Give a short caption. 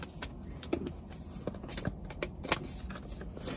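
Tarot cards being shuffled and handled by hand: a run of soft, irregular card flicks and taps.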